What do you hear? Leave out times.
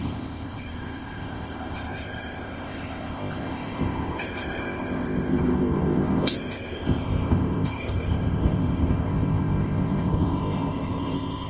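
MBTA Green Line light-rail train approaching on its track, wheels squealing in steady high tones over a rumble that grows louder as it nears.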